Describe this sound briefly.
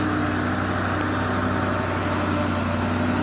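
Diesel engine of a loaded Mitsubishi Fuso dump truck pulling at a steady low speed as the truck drives past, with the engine note holding an even pitch.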